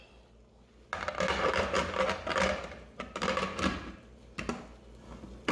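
Lid of a Nigro pressure cooker being set on the pot and turned to lock: a run of metal scraping and clattering, then a few separate clicks, the last a sharp clack near the end.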